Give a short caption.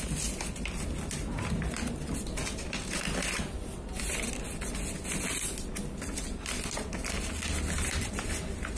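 A sheet of lined notebook paper being folded and creased by hand into a paper plane.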